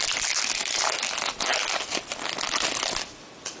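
Trading-card pack wrapper crinkling and crumpling in the hands, stopping about three seconds in.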